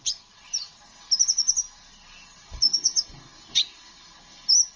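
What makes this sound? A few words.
sunbird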